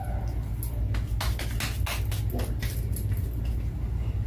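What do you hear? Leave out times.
Hands squeezing and pressing seasoned ground beef around a wooden skewer.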